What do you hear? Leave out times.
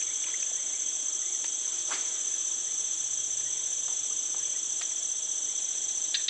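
Steady, shrill insect chorus, unbroken throughout.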